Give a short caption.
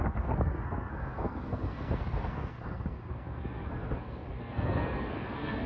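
Airplane taking off and passing by.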